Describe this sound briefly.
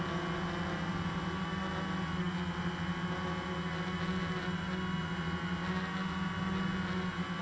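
RC Eye One Xtreme quadcopter's motors and propellers whirring steadily in flight, a loud, even whir over a strong low hum, heard up close from the action camera mounted on the quad.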